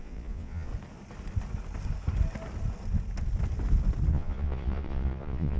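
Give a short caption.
Wind buffeting a helmet-mounted microphone during a mountain-bike descent on a dirt trail, a gusty low rumble mixed with the rattle and crunch of tyres and bike over rough ground.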